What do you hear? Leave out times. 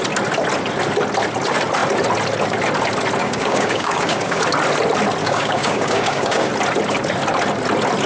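Lake water lapping and trickling close by, with many small, irregular splashes.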